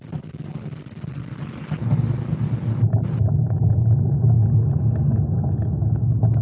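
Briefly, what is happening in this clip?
Heavy trucks passing close on the road.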